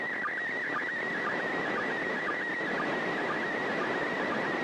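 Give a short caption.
Slow-scan TV (SSTV, PD120 mode) audio from the International Space Station received on a 145.800 MHz FM receiver.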